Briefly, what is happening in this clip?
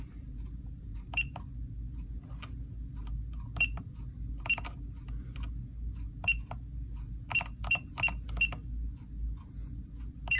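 Pax S80 card terminal's keypad beeping at each key press: about two dozen short, identical high beeps, some single and some in quick runs of three or four, as the date and time are keyed in. A faint steady low hum lies underneath.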